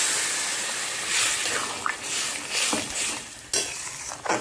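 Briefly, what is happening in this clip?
A kadai of vegetable curry sizzling as warm water hits the hot oil.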